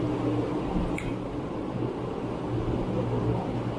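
Steady low hum of an electric fan running, with soft squishing from fingers mixing rice and curry on the plates and a short click about a second in.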